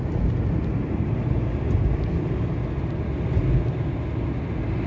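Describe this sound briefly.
Steady low road and engine rumble of a car driving, heard from inside the cabin, with a few brief clicks scattered through it.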